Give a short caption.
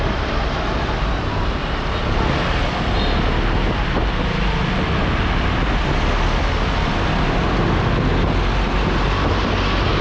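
Wind buffeting the microphone of a moving motorbike, over the steady running of its engine and the rush of the tyres on the road.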